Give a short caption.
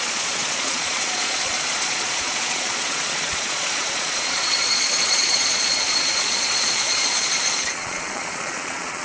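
Mountain stream rushing and splashing over rocks in a steady wash of water noise, with a thin high buzz above it that comes and goes.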